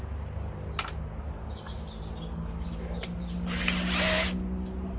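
Cordless drill running as it bores a large hole in pallet wood for a big screw, with a short burst of cutting noise about a second in and a louder, longer one about four seconds in.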